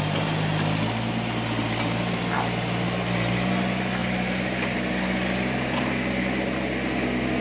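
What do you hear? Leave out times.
Diesel engines of a backhoe loader and a stuck dump truck idling steadily.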